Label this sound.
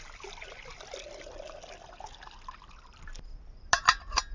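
pouring water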